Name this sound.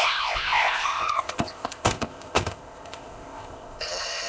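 police siren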